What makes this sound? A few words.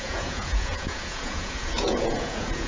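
computer mouse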